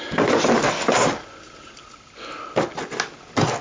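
Scissors cutting into a cardboard box and its tape: two noisy cutting strokes in the first second and a half, then two short sharp snips near the end.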